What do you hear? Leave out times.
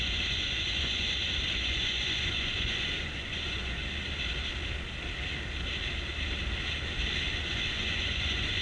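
A motorcycle on the move, heard through a bike-mounted camera: a steady rush of wind and engine noise.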